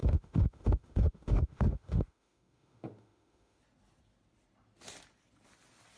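An ultrasonic cleaning pen working on shirt fabric, making a regular thumping about three times a second that stops a little over two seconds in. After it, a soft knock and the rustle of fabric and tissue being handled.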